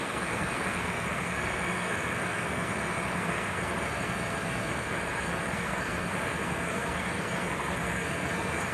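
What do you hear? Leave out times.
Steady, unchanging machinery noise of a ship's waste-oil-fired incinerator running, its burner firing and combustion-air blower fan turning.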